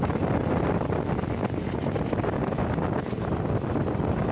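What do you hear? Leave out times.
Steady wind buffeting the microphone at the open door of a moving passenger train, over the train's continuous running rumble on the track.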